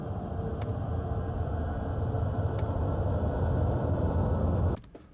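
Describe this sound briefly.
Horror-film tension drone: a low rumble swelling steadily louder, with two faint clicks along the way.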